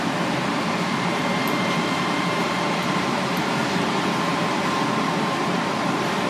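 Steady, even background hiss of running room machinery, with faint steady high whines. Pulling the bones with tweezers makes no clear sound of its own.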